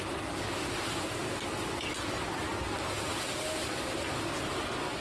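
Chives and sliced meat sizzling in a large aluminium wok as metal spatulas toss them, with a few sharp clinks of metal on the pan. The hiss swells briefly a little past the middle.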